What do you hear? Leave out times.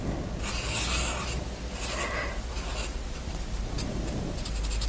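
A black marker pen moving faintly across paper in several short strokes.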